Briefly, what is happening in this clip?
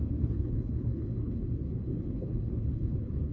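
Steady low rumble of a small Suzuki car heard from inside the cabin while driving: engine and road noise with no clear rise or fall.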